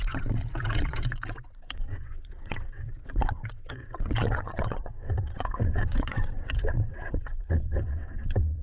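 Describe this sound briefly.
Sea water sloshing and gurgling against an action camera's housing at the surface, over a steady low rumble, with frequent irregular knocks and scrapes as the speargun and float line are handled.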